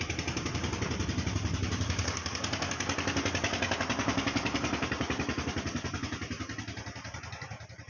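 A machine running steadily with a fast, even pulse, like a small engine, getting quieter near the end.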